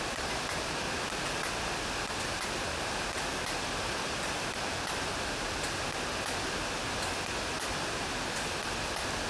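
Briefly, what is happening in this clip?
Sperm whale echolocation clicks picked up by a deep-water hydrophone.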